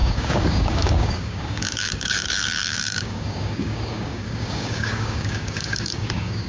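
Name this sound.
fishing reel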